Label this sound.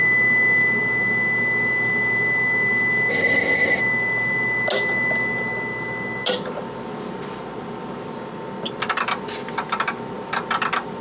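test tone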